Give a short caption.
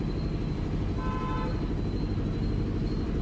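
Road traffic: engines running steadily with several short vehicle horn toots.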